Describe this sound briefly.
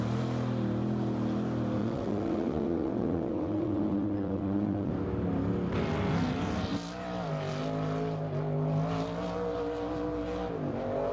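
A mud-bog pickup truck's engine running at high revs as it churns through a mud pit, with a steady hiss of spinning tires and flung mud.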